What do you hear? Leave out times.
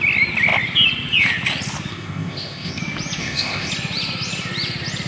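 Small birds calling: scattered chirps.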